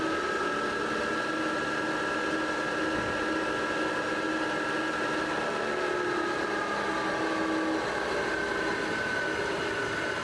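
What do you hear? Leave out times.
Supermax YC-1-1/2VS vertical milling machine's spindle motor switched on and running steadily, with a whine from the variable-speed head.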